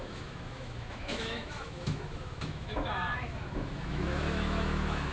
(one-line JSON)
{"title": "彰化三民批發市場, Changhua City - Walking in the wholesale market", "date": "2017-03-18 09:14:00", "description": "Walking in the wholesale market", "latitude": "24.09", "longitude": "120.55", "altitude": "22", "timezone": "Asia/Taipei"}